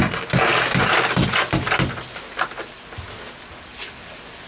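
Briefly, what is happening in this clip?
Hard objects clinking, tapping and scraping in tile and tool work.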